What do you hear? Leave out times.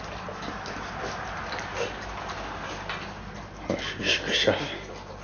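Dogs eating wet food from bowls on the floor: licking and chewing.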